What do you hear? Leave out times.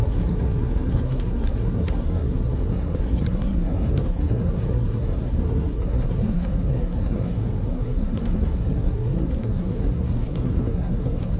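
Steady low rumble inside an Airbus A380's cabin as it taxis to the gate after landing, with its engines at taxi power.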